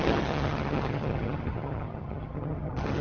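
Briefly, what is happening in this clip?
Thunder.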